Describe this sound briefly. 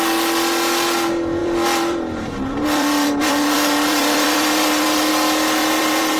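Stroked, supercharged C5 Corvette V8 accelerating hard through the gears, its note climbing in pitch and dipping briefly at each upshift, about five shifts in all.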